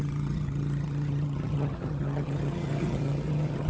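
Motorcycle engine running steadily while riding along the street at low speed, its pitch holding nearly level.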